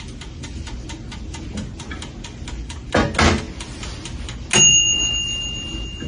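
Rapid, even ticking, about six ticks a second, which fades out. Then two loud clanks a third of a second apart as the bubble waffle maker's hinged cast plates are closed, and about a second later a sharp metallic strike that rings on clearly for about two seconds.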